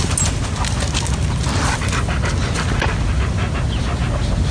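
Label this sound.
dog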